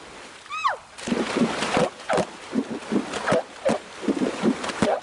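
Vanuatu water drumming: women slap and cup the sea surface with their hands, making a fast run of hollow, pitched plops and splashes, several strokes a second, from about a second in. A brief falling whistle sounds just before the drumming starts.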